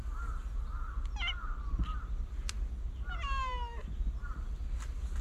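A cat meows: one drawn-out meow falling in pitch about three and a half seconds in.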